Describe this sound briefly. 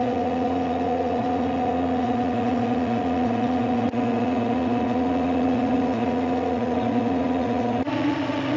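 Engine of a 1970 C50 crane truck running as its crane lifts a post. Its steady hum steps abruptly up or down in pitch several times as the crane is worked.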